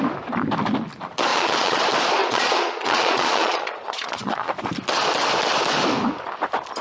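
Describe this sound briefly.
Semi-automatic pistol fired in fast strings of shots during a practical shooting stage, with three short breaks between strings as the shooter moves to new positions.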